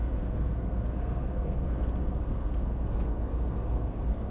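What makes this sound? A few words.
camper van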